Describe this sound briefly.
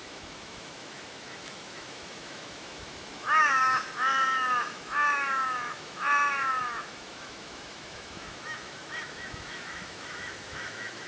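Crow cawing.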